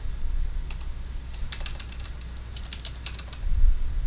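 Typing on a computer keyboard: irregular clusters of keystrokes with short pauses between them, over a faint steady low hum.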